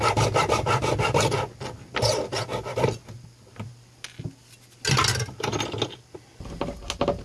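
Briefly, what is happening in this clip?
Hand-tool work.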